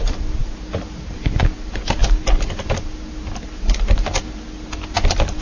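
Computer keyboard being typed on, in short irregular runs of key clicks.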